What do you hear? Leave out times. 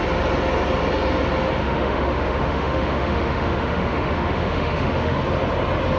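Cargo ship's engines and machinery giving a steady low drone with a constant hum.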